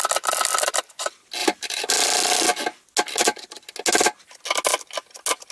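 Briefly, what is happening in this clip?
Carriage of an Olivetti M20 typewriter sliding along its rails, giving a rasping, rubbing sound in many short bursts.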